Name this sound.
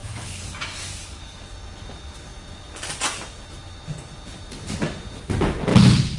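judo throw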